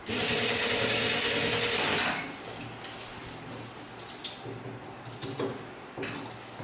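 Industrial lockstitch sewing machine running at a steady speed for about two seconds as it sews, then stopping with a sharp knock. A low hum continues underneath, and a few light clicks follow as the fabric is handled.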